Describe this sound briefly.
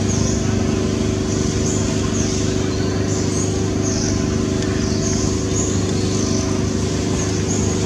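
Steady low hum of an idling engine, made of several even tones that hold constant throughout.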